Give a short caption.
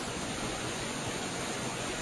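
Steady rush of the waterfall at Gordale Scar, water pouring down over rock.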